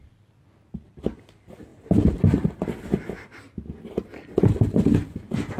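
A cat inside a cardboard box swats through a slot at a socked foot, setting off irregular knocks and scuffs on the box, starting about two seconds in.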